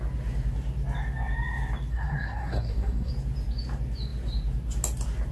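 A rooster crowing once, a drawn-out call in two parts about a second in, followed by small birds chirping. A steady low hum runs underneath, and there is a sharp click near the end.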